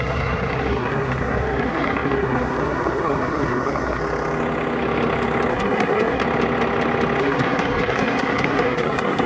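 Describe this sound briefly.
John Deere compact diesel tractors running steadily at working speed while pulling a box blade and driving a rotary tiller.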